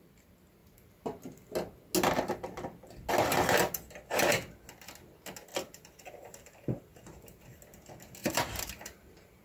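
Hard plastic and metal parts of a server being handled: several short, irregular bursts of clicking and clatter, the loudest about three and a half seconds in, with one sharp single click near seven seconds.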